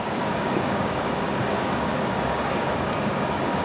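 Steady background noise: an even hiss with a low hum, with a few faint clicks from typing on a laptop keyboard.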